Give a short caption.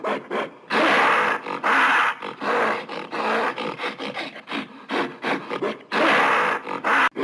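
Gorilla vocalizing.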